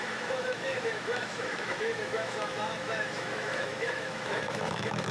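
Cardboard box being slid off its inner tray by hand, with a short burst of scraping and rustling about four and a half seconds in, over a faint steady room hum and faint distant voices.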